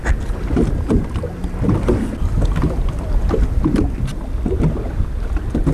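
Water slapping and splashing against the hull of a sailboat under way, in irregular splashes, over a low steady rumble of wind on the microphone.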